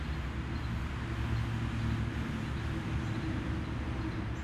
Titusville, Hopewell Township, NJ, USA - Radio aporee
This was recorded by Washington's crossing on the Delaware river.